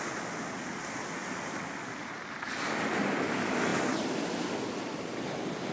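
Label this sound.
sea waves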